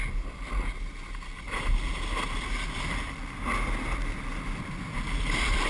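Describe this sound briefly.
Wind rushing over the camera microphone and snowboard edges scraping across groomed snow during a fast downhill run, swelling and fading.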